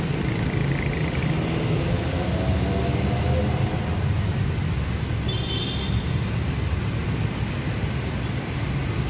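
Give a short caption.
Street traffic on a wet road: buses, cars and motorbikes passing, a steady low engine rumble under the hiss of tyres on wet pavement.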